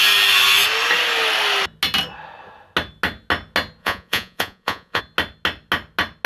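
An angle grinder cuts through a steel nail for about two seconds: a loud grinding hiss over the steady whine of the motor. After a short gap a hammer peens the nail end over on an anvil, a quick series of sharp metal strikes at about four a second.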